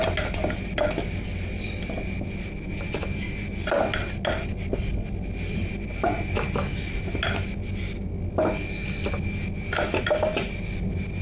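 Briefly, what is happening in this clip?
Scattered light knocks and scrapes as crushed garlic is scooped out of a wooden mortar by hand and dropped onto a ceramic plate of minced mutton. A faint steady high whine runs behind it.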